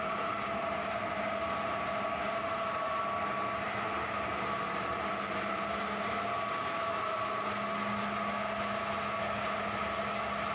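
Flat die wood pellet mill running steadily under load, pressing sawdust into pellets: a loud, even mechanical drone with a constant whine.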